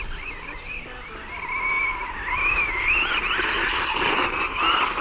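Brushless electric motor of an XLF F11A 1/10 RC off-road car whining as it drives, the pitch wavering up and down as the throttle and speed change.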